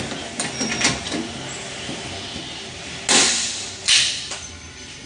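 Hand rivet puller working blind rivets into aluminium sheet: soft clicks of the handles being squeezed, then two sharp snaps a little under a second apart, the crack of the rivet mandrels breaking off as the rivets set.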